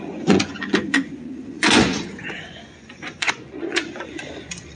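Steel tool box drawers being worked: a series of clicks and metal rattles, with one loud clunk about two seconds in as a loaded drawer of hammers and wrenches is shut, then lighter clicks as the next drawer slides open.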